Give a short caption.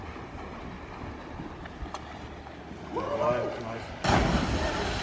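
Cliff jumpers hitting the sea one after another.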